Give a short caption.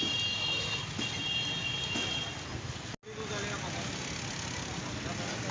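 Busy roadside street ambience: traffic noise and background voices.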